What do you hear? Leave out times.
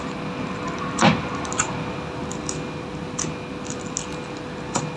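Clear slime being pressed and kneaded by hand with clay and crushed makeup in a glass dish: scattered small sticky clicks.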